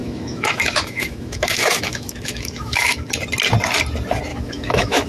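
Unboxing handling sounds: a small plastic zip bag rustling, with several scattered light clicks and knocks as parts of a tufting gun kit are moved about in a foam-lined box.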